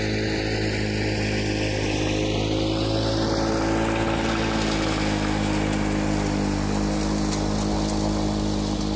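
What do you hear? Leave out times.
Victa Commodore 160cc two-stroke rotary lawnmower running steadily at cutting speed under load in thick grass, as it is pushed past and away.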